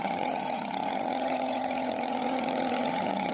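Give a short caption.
Mini power weeder's small petrol engine catching as the starter cord is pulled. It runs fast.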